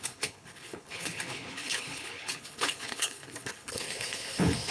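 Pages of a ring binder being turned by hand: light taps, clicks and paper and plastic rustling, with one louder thump about four and a half seconds in.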